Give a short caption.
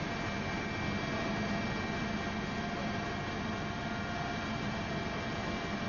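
Steady helicopter noise heard from on board, a dense drone with fixed tones.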